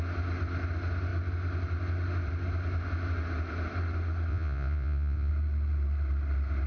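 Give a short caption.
Airboat engine and propeller running steadily under way at speed.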